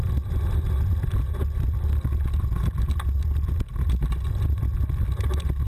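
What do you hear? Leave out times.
Heavy wind rumble on a bike-mounted camera's microphone as a mountain bike descends fast over a rough dirt trail, with frequent rattles and knocks from the bike jolting over the ground.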